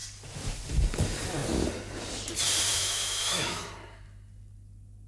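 A man shifting about in his office chair: a click, rustling of clothes and chair, then a hiss lasting about a second.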